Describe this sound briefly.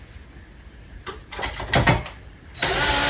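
Cordless drill/driver running in two short bursts as it drives in the coin mechanism's mounting screws.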